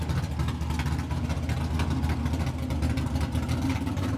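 Loud car engine running steadily, with a rough, rapidly pulsing exhaust note.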